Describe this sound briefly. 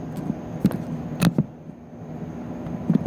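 Phone being handled and set down: a series of sharp knocks and clicks against the microphone.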